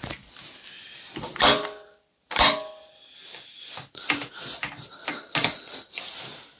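Two sharp metallic clanks with a brief ring, about a second apart, then a run of lighter clicks and knocks: the gear lever of a Xingtai XT-180 mini tractor's freshly assembled gearbox being worked by hand.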